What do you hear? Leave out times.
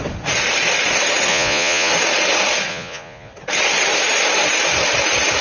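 Electric arc welding.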